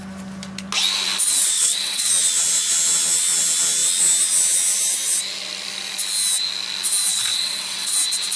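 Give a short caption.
Electric arc welding steel.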